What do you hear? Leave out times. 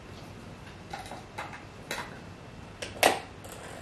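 Scattered light clicks and taps of small hard parts being handled.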